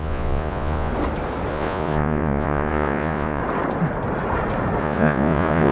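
Sea surf washing and splashing around an action camera held at the water's surface, with wind on the microphone: a steady rushing noise with scattered small clicks.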